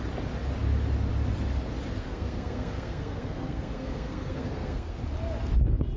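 Wind buffeting the microphone: a steady rushing noise with a heavy low rumble, and a few loud knocks about five and a half seconds in.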